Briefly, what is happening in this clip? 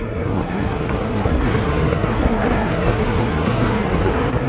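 Snowmobile engine running at a steady cruising speed under a constant rush of travel noise, its tone creeping slowly upward as the sled gains a little speed.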